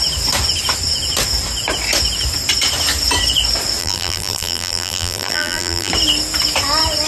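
Spoons and forks clicking and scraping against plates and bowls in irregular, sharp clinks, over a steady background of crickets chirping.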